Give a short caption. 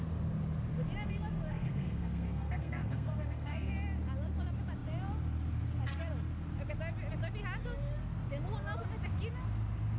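City street sounds: road traffic running, with people talking in the background.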